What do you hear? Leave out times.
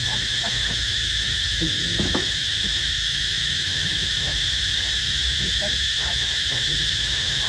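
Steady, high-pitched drone of an insect chorus, unbroken throughout, with a few faint short calls here and there.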